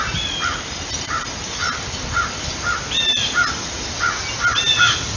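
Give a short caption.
Crows cawing in quick runs of short calls, with sharper, higher down-slurred bird calls repeating above them.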